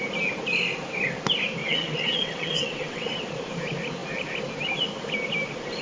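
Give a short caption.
Small birds chirping and twittering, faint, with many short calls overlapping throughout, over a steady low hum.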